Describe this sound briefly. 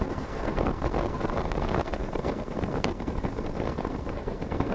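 TVS Apache RR310's single-cylinder engine running steadily as the bike is ridden at low speed, heard from on the bike with wind noise on the microphone.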